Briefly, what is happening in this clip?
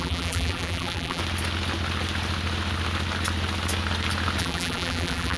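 Boat engine running at a steady low hum, with rain falling around it in a continuous hiss and scattered sharp drop ticks.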